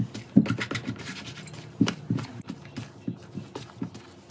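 Hands kneading soft chapati dough: faint, irregular squishes and light knocks, a few a second.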